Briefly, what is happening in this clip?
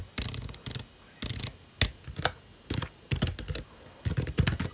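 Computer keyboard typing.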